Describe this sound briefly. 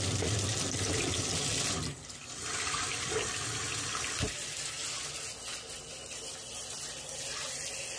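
Tap water running into a sink and splashing over and into glass mason jars as they are rinsed.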